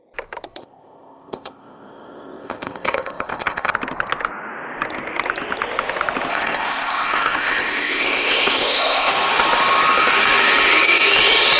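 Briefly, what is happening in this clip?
Typing on a low-profile Apple computer keyboard, quick key clicks in short runs.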